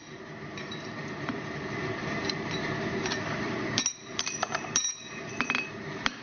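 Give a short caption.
A blacksmith's hand hammer striking hot steel on an anvil, in quick runs of blows with pauses between. Some of the blows drive a punch through the piece over a bolster plate. A steady hum runs underneath.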